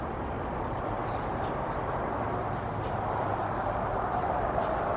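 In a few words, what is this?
ambient noise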